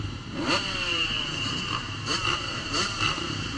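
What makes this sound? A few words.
motorcycle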